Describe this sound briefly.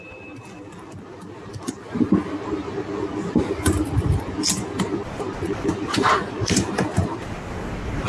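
Typing on a computer keyboard.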